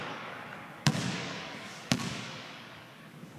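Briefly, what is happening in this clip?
Basketball bouncing on a hardwood gym floor.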